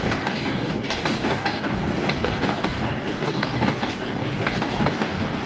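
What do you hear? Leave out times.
Freight train of loaded flatcars rolling past: a steady rumble and clatter of steel wheels over the rails.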